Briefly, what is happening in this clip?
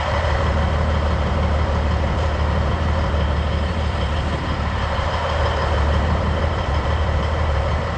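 Semi truck's engine idling steadily, a deep even hum that holds throughout.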